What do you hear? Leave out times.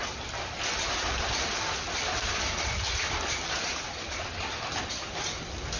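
Hailstones falling with rain.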